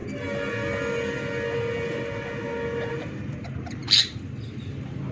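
A horn sounds one steady two-note chord for about three seconds over a constant low rumble. A little over three and a half seconds in comes a single short, shrill rose-ringed parakeet squawk, the loudest sound here.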